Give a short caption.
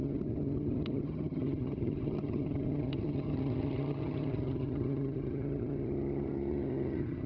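Trail motorbike engine running under way on a rough dirt track, its revs rising and falling.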